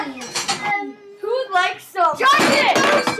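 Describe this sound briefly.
Children shrieking and exclaiming excitedly.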